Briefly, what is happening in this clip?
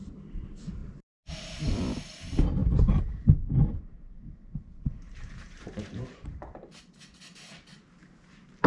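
Handling noise from work on a shotgun's wooden buttstock.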